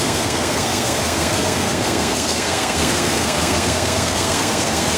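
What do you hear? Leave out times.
27.5-ton Trumpf TC500R CNC turret punch press punching sheet metal in a rapid continuous run of strokes, a dense steady clatter.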